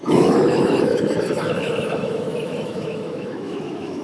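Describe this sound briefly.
Propane hand torch burning with a steady rushing noise as it heats bitumen membrane flashing to melt the seam.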